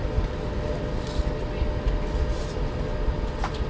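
Steady low rumble and hum of an underground-style train carriage, as if running on the track, with a couple of brief clicks.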